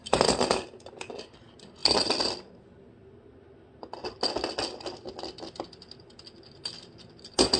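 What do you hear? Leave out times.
Plastic baby teething-ring rattle toy clattering and rattling against a hardwood floor as a cockatoo handles it with its beak, in four bursts with quieter pauses between.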